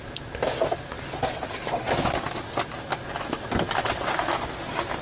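Scattered light clicks and knocks of kitchen utensils and containers being handled while cooking.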